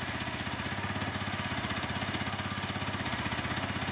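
Bajaj Pulsar NS200's single-cylinder engine idling with an even pulse, the drive chain turning. An aerosol can of Motul chain lube hisses onto the chain in spurts, one long spray and then two short ones, and stops about three seconds in.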